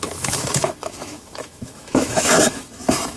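Plastic bag crinkling and a cardboard box rustling as a small plug-in ionic air purifier in its bag is slid out of the box, with a few light knocks as it is handled on a wooden table. There is a quieter stretch about halfway through.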